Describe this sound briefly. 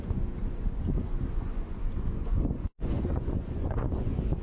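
Loud, steady wind buffeting the microphone on the open deck of a cruise ship at sea, a continuous low rumble.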